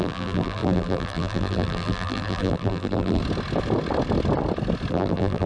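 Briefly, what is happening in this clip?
Zetor 5245 tractor's diesel engine running steadily under load as it pulls a mounted plough through the soil.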